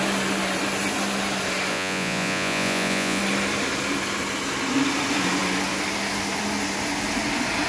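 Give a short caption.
Comac ride-on scrubber drier running as it scrubs and vacuums a stone platform floor: a steady motor hum over a wash of suction noise, its low tone wavering slightly in pitch.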